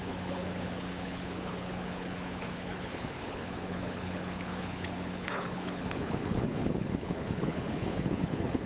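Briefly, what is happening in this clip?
A ferry's engines running with a steady low drone and hum.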